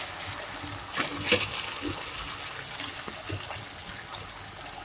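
Chopped onion and capsicum sizzling in oil and sauces in a pan, with a steady hiss. A wooden spatula stirs them, adding scattered light taps and scrapes against the pan.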